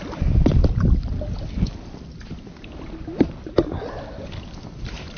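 Paddling an inflatable kayak: paddle strokes swishing and splashing in calm water, with a few sharp clicks and knocks, the loudest about three and a half seconds in.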